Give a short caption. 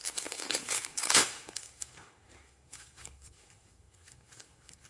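Plastic piping bags of slime crinkling and rustling as hands handle and squeeze them, pressing the slime out into a glass dish.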